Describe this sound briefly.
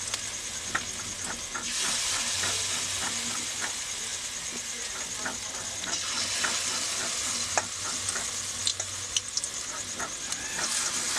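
Arum flower pakoras deep-frying in hot oil in a kadai.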